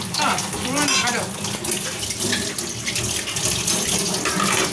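Tap water running in a steady stream into a stainless steel sink as dishes are rinsed under it, with a few light knocks of the dishes.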